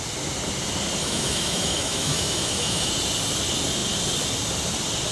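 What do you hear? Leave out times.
Steam locomotive blowing off steam.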